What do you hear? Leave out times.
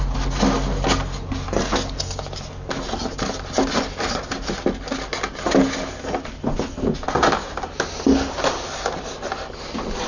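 Hands handling and pressing together EPO foam parts of a delta-wing RC plane kit on a table: irregular taps, clicks and rubbing of foam and plastic.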